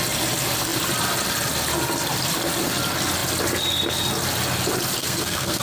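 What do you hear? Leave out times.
Tap water running into a stainless-steel sink and splashing over hands as they flush and rinse a cleaned hog casing.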